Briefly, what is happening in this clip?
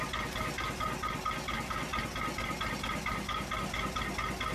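A National 2DM two-cylinder diesel engine on a working narrowboat, running under way with a steady, even beat of slow firing strokes.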